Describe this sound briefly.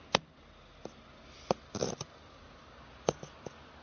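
A scattered run of light clicks and taps.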